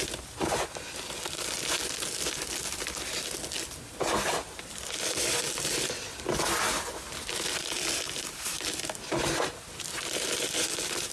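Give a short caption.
Hands crumbling and squeezing a basin of dry, crumbly orange powder and letting handfuls fall back onto the pile.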